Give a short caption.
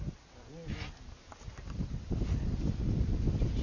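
Steel rod being bent by hand in a bench vise with a lever bar: surging low rumbling noise with a few sharp metallic clicks.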